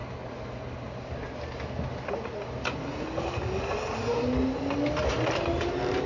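Seibu 2000 series electric train pulling away: the traction motor whine rises steadily in pitch as the train accelerates, starting about two seconds in. Sharp clicks from the wheels run through it, and the running noise grows louder toward the end.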